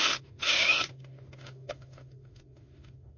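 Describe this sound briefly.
Ryobi ONE+ HP cordless impact wrench run in four groups of short trigger pulls with a rising motor whine in each, spinning out the four bolts that hold down the fuel rail.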